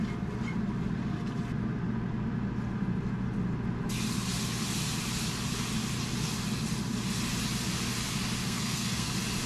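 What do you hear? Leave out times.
Pan gravy of flour and meat drippings sizzling in a hot cast-iron skillet as it is whisked, over a steady low hum.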